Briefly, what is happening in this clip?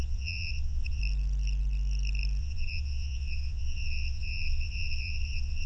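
Steady background noise with no speech.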